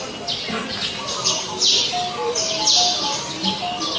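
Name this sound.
bird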